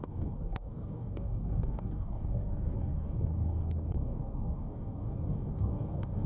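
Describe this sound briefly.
Pickup truck driving along, heard from inside the cab.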